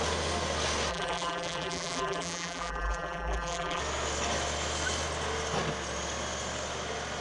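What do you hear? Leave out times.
Crawler bulldozer's diesel engine running steadily as the machine pushes broken rock, with knocks from the rock.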